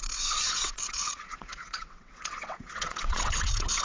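Fishing reel being cranked to wind in line with a small trout on: a fine, rapid gritty clicking of the reel's gears, pausing briefly about one and a half seconds in.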